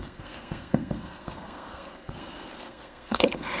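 Marker pen writing on a whiteboard: faint short strokes as characters are written. A brief louder sound comes a little past three seconds in, as the writing stops.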